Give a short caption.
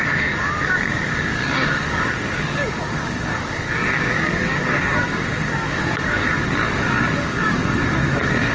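Several dirt bike engines revving at a distance, a buzzy blended drone with short rises and falls in pitch as the bikes work through the course.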